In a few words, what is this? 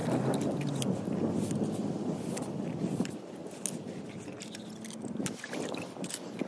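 toy cars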